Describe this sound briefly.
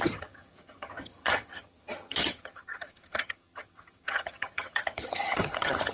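Plastic wrapping on a Mini Brands toy capsule crinkling and tearing as it is pulled open by hand. There are sharp crackles and clicks.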